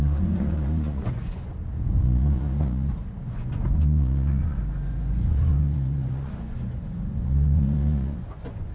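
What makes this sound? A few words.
jeep engine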